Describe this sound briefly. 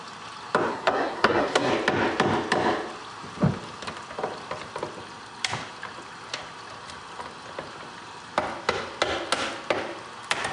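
A hammer driving a metal hand tool into a boiled cattle skull, in bursts of rapid knocks of metal on bone, to knock the ear bone loose.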